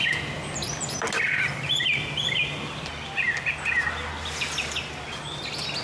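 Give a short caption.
Birds chirping and calling.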